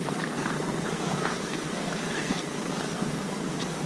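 Small electric trolling motor running steadily, pushing a canoe, as a constant low hum. Faint scattered ticks of water sound above it.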